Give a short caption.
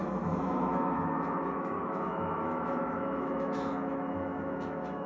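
Gongs ringing together in a dense, steady wash of many overlapping tones.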